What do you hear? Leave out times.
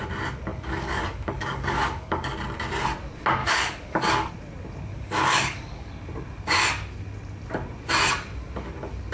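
A hand-held steel scraper scraping the wooden veneer top of a chest of drawers in short, repeated strokes. They start light and sparse.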